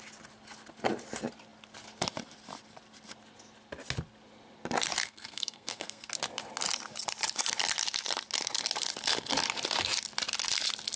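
Foil wrapper of a Panini Contenders hockey card pack crinkling and tearing as it is opened by hand: a few scattered crinkles at first, then dense continuous crinkling from about halfway in.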